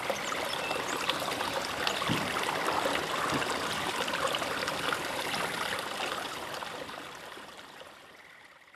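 Water trickling and gurgling with many small ticks, fading out over the last few seconds.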